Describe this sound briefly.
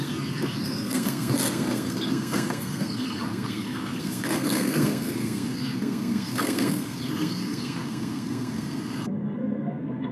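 Boston Dynamics Atlas humanoid robot moving about: the steady whir of its hydraulic pump.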